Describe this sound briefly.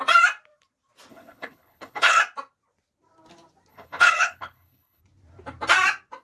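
A hen cackling.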